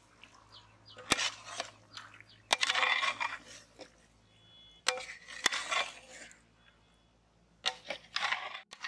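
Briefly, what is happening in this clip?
Large aluminium pot of chicken parts being mixed into a thick spice masala with a long spoon, in repeated wet, scraping strokes with sharp knocks of the spoon against the pot.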